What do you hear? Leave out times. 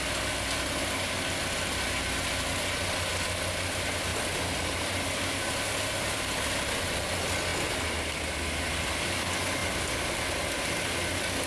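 Large truck-mounted wood chipper chipping a whole tree. Its engine runs under load with a low hum, under a continuous grinding, rattling noise from the cutting drum shredding trunk and branches. The sound stays loud and steady throughout.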